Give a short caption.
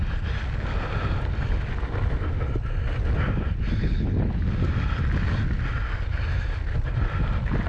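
Wind buffeting the microphone of a mountain bike's action camera on a dry dirt-trail descent. Under it the tyres roll on the loose dirt and the bike rattles over many small bumps.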